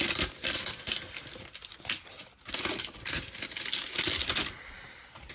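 Plastic trading-card pack wrapper being torn open and crinkled, a run of short rustles and rips that stop about four and a half seconds in.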